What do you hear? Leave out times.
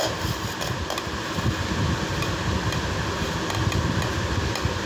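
Soft taps and clinks as fruit pieces and a steel plate knock against a stainless steel mixer-grinder jar, over a steady background whir.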